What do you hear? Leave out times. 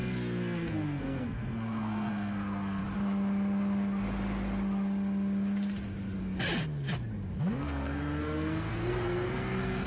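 Car engine heard from inside the cabin, driven hard around a track at full throttle to about 7,000 rpm.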